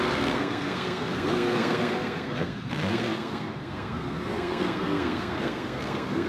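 Several motocross bikes racing together, engines revving up and down as they jump and corner.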